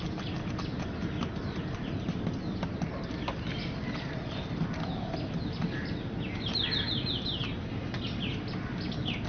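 Birds chirping in short, scattered calls, with a quick run of five or six falling notes about six and a half seconds in, over a steady low rumble.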